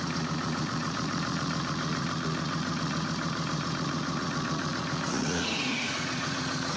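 Toyota 1HD-FTE 4.2-litre straight-six turbo diesel running at a steady idle, then revved briefly twice near the end, with a whine that rises and falls with the revs.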